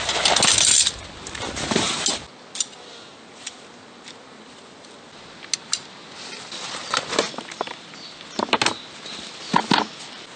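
Fabric rustling as a pole bag is handled and unpacked, then light metallic clicks and clinks, often in pairs, as the aluminium tubes of a folding camp table are fitted into their plastic joints.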